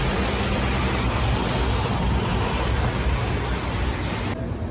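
Steady outdoor city ambience on a rainy day: a continuous hiss of rain and a low rumble of traffic on wet streets. About four and a half seconds in it cuts to a much quieter, duller indoor room tone.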